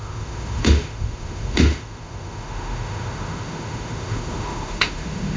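Knife point stabbed into the thin aluminium top of a beer can to punch ventilation holes for a can stove: three sharp clicks about a second apart, then a fainter one near the end.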